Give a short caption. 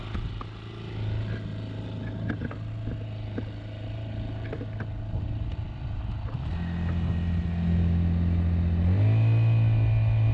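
Honda GX50 50cc air-cooled four-stroke outboard motor running under way, its engine speed stepping up a few times.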